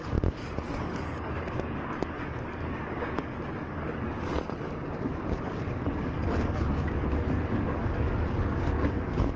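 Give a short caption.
Escalator running under a rider.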